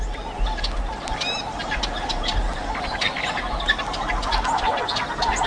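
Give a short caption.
Birds chirping over a frog chorus that grows steadily louder.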